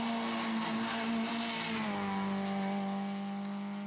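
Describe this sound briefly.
Renault Clio rally cars' four-cylinder engines revving hard on a hillclimb, the pitch climbing and dropping repeatedly with gear changes and lifting for bends, over several separate passes.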